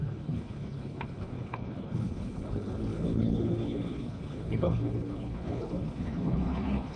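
Street traffic with a motor vehicle engine running nearby, a steady low hum. A few brief light clicks come early, and short words are spoken near the end.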